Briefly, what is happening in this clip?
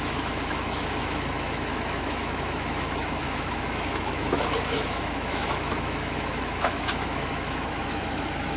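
A parked vacuum truck's diesel engine runs steadily, an even drone with no change in speed.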